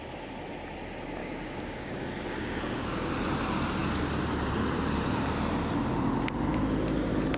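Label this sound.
vehicle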